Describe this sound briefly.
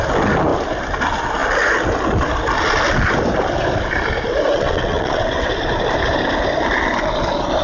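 Skateboard wheels rolling over asphalt: a steady rumble.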